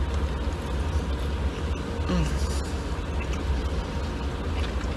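Steady low rumble of a car ferry's engines, heard from inside a car parked on the vehicle deck. Over it come faint chewing and a short hummed "mm" about two seconds in.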